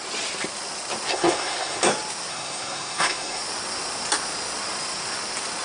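A few sharp clicks, the loudest a pickup truck's driver door being unlatched and opened, with quieter clicks around it as someone reaches in for the headlight switch.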